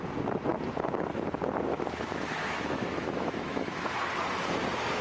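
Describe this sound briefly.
Coco taxi motor tricycle's small engine running as it drives along a street, with wind buffeting the microphone.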